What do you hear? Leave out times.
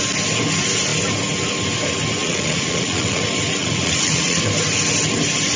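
Machinery of an automatic facial tissue production line running steadily: an even mechanical din with a faint steady tone.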